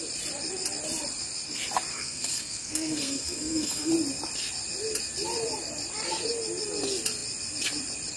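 Steady, high-pitched chorus of insects trilling, with faint, low, warbling calls in the middle and a few light clicks near the end.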